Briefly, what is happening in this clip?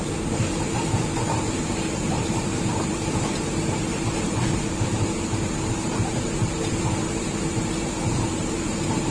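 Steady hum of a fan or appliance motor.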